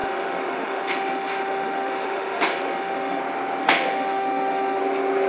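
Steady drone of crane machinery with a humming tone, as a railcar hangs in its lifting frame, broken by a few sharp metallic clanks, the loudest about three and a half seconds in.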